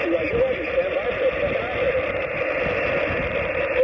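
Xiegu G90 HF transceiver's speaker playing a distant station's single-sideband voice reply on 40 meters: a thin, narrow-sounding voice half buried in steady band hiss.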